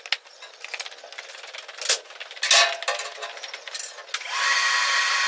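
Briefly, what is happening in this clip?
Steel bars and tools being handled on a steel workbench.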